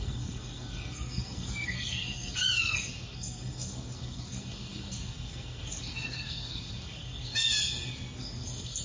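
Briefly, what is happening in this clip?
Wild songbirds singing and calling: scattered short whistles and chirps, several sliding downward in pitch.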